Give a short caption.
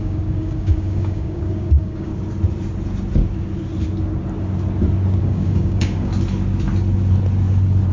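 Steady low machinery hum below deck on a ship.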